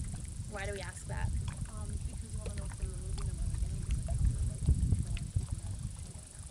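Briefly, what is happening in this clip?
Steady low rumble of wind on the microphone.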